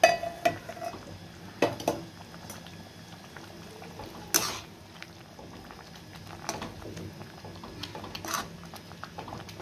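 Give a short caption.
Metal ladle clinking and scraping against a kadhai as soya chaap pieces are stirred into a thick simmering onion gravy, with a low bubbling underneath.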